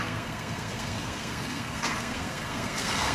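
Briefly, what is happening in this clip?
Heavy demolition machinery running steadily, with repeated irregular crashes and clatter of rubble as the building is torn down.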